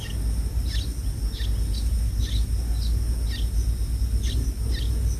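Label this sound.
bird chicks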